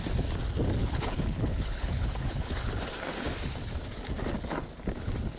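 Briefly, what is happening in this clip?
Wind buffeting an action camera's microphone on a fast downhill mountain-bike run, with scattered knocks and rattles from the bike over the rough trail.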